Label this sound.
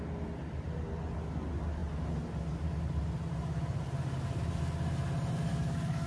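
diesel locomotive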